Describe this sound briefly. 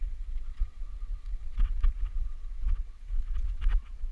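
Wind buffeting the microphone of a camera on a mountain bike descending over rough grass, with irregular knocks and rattles from the bike as it bumps over the uneven ground.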